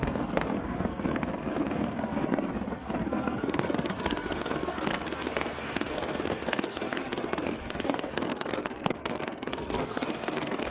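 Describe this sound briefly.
Aerial fireworks bursting in rapid, overlapping bangs and crackle throughout, with a crowd of spectators talking underneath.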